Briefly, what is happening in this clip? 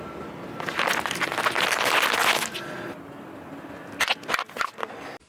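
A car tyre rolling over and crushing objects on asphalt: two long bursts of crunching and crackling.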